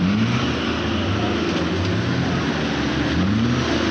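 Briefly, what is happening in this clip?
Off-road trials vehicle's engine revving in repeated bursts.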